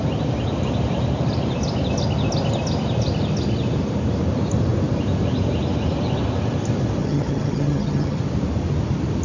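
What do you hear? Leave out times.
Outdoor ambience: a steady low rumble, with small birds chirping in the trees in three quick runs of short chirps and a few single high chirps between them.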